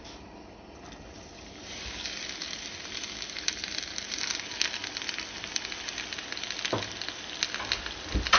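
Sliced onions sizzling and crackling in hot oil in a frying pan, the sizzle starting about one and a half seconds in as they hit the oil. A couple of sharp knocks near the end.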